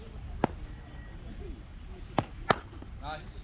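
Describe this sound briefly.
Cricket ball knocking on bat and practice pitch during batting drills in the nets.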